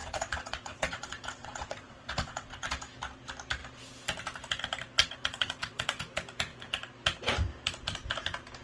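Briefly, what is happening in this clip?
Fast typing on a Royal Kludge RK100 mechanical keyboard fitted with new white keycaps: a dense, rapid run of keystroke clicks, as a sound test of the new keycaps.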